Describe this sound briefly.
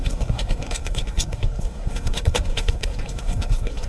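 Eating sounds.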